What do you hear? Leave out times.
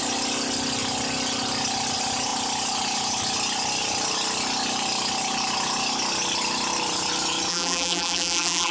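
An engine running steadily at idle, a constant hum with a hiss over it, with no break or change in speed.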